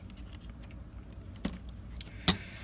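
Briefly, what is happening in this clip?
A few light clicks and taps of small metal phone parts being handled: the iPhone 5s display's metal back shield plate being fitted onto the new screen.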